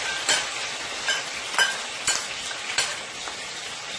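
Chopped onion sizzling in hot oil in a stainless steel pot as seasoned chicken pieces are added, with about five sharp clinks of a spoon knocking against the bowl as the chicken is scraped in during the first three seconds.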